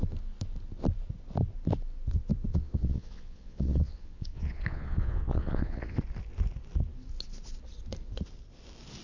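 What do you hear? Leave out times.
Bare hands rubbing and pressing on the furry cover of a binaural microphone, giving a string of muffled, irregular low thumps and rubs.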